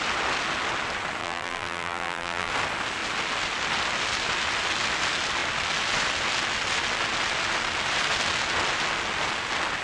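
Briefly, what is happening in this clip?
Steady rush of airstream noise on the onboard camera's microphone of an FPV Raptor model plane in flight, with a faint steady hum from its electric motor and propeller underneath.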